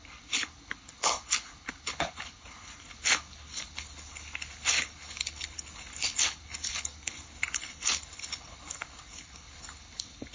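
Slime being stretched, folded and squeezed by hand, giving faint, irregular sticky crackles and small pops.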